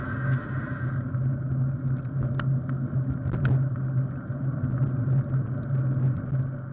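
Polygon Stratos S7 road bike on carbon wheels rolling along an asphalt path, heard as a steady rumble with a low hum, with a couple of sharp clicks about two and a half and three and a half seconds in. The sound fades out near the end.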